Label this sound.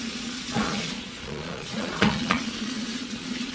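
kitchen faucet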